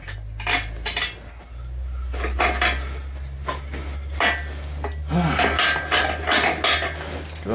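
Irregular metal clinks and clanks of hand tools and parts against a bare small-block Chevy engine block and crankshaft, in uneven clusters that are busiest in the second half, over a low steady hum.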